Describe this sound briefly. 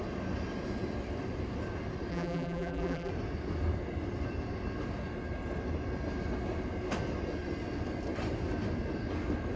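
Intermodal freight train's cars rolling steadily past close by, a continuous rumble of wheels on rails, with a few brief high-pitched wheel squeals.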